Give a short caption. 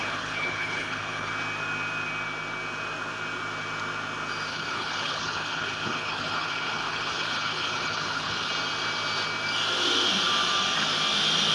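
Perun MSP-1300 Skat multi-rip circular saw machine (12 circular saw blades, 22 kW) running steadily with a constant whine.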